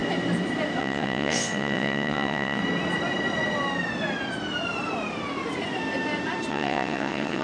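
Electric commuter train running along a station platform, with a rumble of wheels and a steady high electric whine. About three and a half seconds in, the whine glides down in pitch over a couple of seconds, then holds steady at the lower pitch.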